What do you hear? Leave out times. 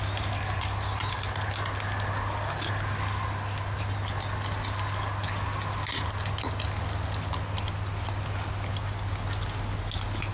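Leonberger puppy gnawing a raw chicken frame.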